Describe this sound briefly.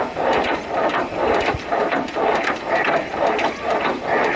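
Dense, irregular metal clicking and clinking as a steel bar turns a stopped Massey Ferguson tractor's PTO shaft back and forth by hand.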